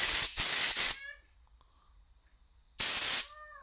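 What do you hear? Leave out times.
Compressed-air blow gun giving several short, loud blasts of hissing air through a motorcycle carburettor jet to blow it clean.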